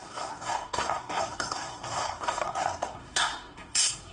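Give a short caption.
Fried cashews being tossed with spices in a stainless steel bowl: a busy, rapid rattle of nuts clattering against the steel.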